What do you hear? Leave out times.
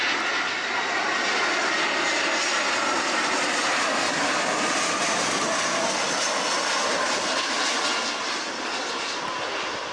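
Airbus A320 jet airliner's twin engines on landing approach, passing close by.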